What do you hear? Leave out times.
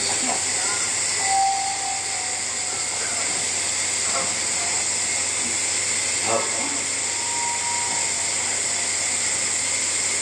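Steady electrical hiss with a low mains hum and a thin high whine from a live public-address system, with faint scattered voices now and then.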